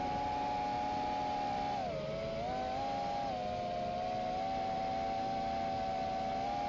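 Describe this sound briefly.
Multirotor FPV drone's electric motors and propellers whining loudly, heard from the onboard camera. The pitch drops and climbs with the throttle.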